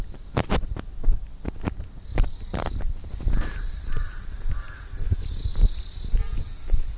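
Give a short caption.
Footsteps of someone walking, heard as irregular crunches and thuds, over a steady high drone of insects.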